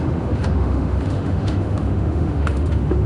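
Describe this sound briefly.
A person chewing a mouthful of rice and squid adobo eaten by hand, with many small clicks and mouth noises. A steady low hum runs underneath.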